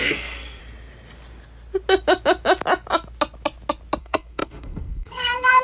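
A grey cat makes a quick run of short, pitched calls, about five a second, after a brief noisy burst. About five seconds in, a tabby cat being stroked starts one long, drawn-out meow that slowly falls in pitch.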